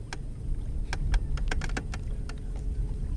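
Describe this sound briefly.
Wind rumbling on the microphone and choppy water around a bass boat, with scattered clicks of rod and reel handling.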